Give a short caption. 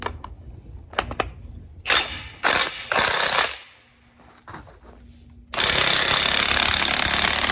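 Cordless power driver screwing a 46-inch hex-head Penetrator ground anchor down into the ground.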